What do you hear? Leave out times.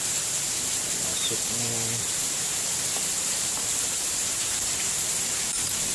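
Steady background hiss, with a few light clicks and knocks from a small four-stroke generator engine's cylinder head and block being handled and fitted together by hand.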